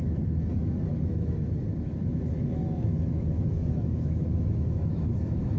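Airliner jet engines and rushing air heard from inside the passenger cabin during the climb after takeoff: a loud, steady low roar.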